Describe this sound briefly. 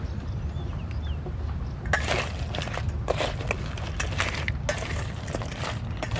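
Small crabs being handled in a stainless steel bowl.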